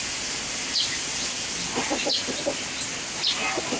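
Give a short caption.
Young chickens clucking softly: two brief runs of short low clucks.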